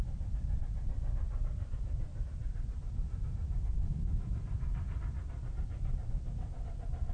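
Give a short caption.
Distant Rio Grande K-36 narrow-gauge steam locomotive working.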